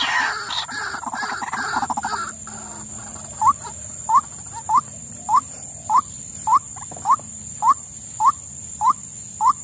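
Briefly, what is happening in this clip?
White-breasted waterhen calling.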